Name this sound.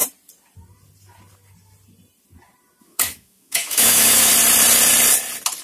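sewing machine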